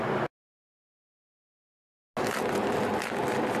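Plastic bubble mailer crinkling and rustling as a smaller padded envelope is pulled out of it, with a couple of sharper crackles, after about two seconds of dead silence.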